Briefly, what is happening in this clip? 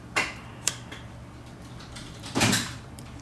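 Small plastic clicks and scrapes as a phone's loudspeaker module is pried out of its plastic frame with a plastic opening tool.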